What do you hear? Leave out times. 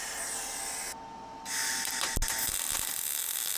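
Wire-feed (MIG) welder arc crackling steadily as steel brake-line brackets are welded onto an axle tube. The crackle comes in three runs.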